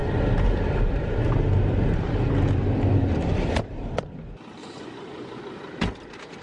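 Ford Endeavour 3.2 diesel SUV heard from inside the cabin driving over a rough sandy track: a loud low rumble of engine and tyres. About four seconds in it drops suddenly to a quieter hum, with a few sharp clicks.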